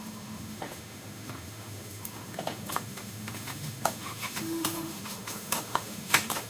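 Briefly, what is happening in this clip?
Wooden spatula scraping and knocking against a metal wok while stir-frying noodles with mushrooms and greens, a steady run of sharp clicks and scrapes.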